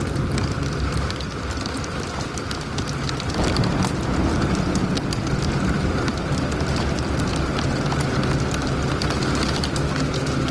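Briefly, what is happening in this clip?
Heavy rain beating on a car's windshield and roof, heard from inside the cabin: a dense hiss with many sharp drop hits, over the steady low hum of the car.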